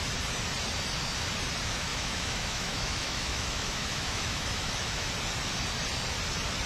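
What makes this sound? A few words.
hiss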